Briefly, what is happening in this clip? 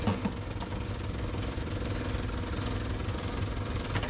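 Fishing boat's engine running steadily: an even, rapid low chugging with a constant hum.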